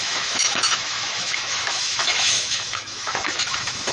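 Scattered light clicks and taps as small metal and plastic drill parts are picked up and handled on a tabletop and the drill body is lifted and fitted, over a steady hiss. A quick cluster of clicks comes a little after the start and a sharper tap about three and a half seconds in.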